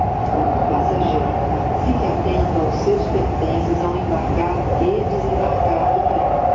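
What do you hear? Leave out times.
Metro train running in a tunnel, heard from inside the passenger car: a steady, loud rumble of the wheels and running gear with a continuous hum above it.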